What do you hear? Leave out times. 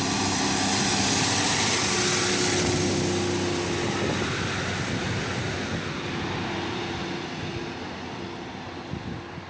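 British Rail Class 150 Sprinter diesel multiple unit 150267 running past along the platform.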